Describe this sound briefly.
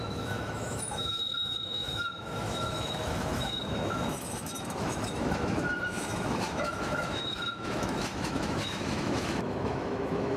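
Tram wheels squealing on tight curves of street track, over the steady rumble of the trams rolling on the rails.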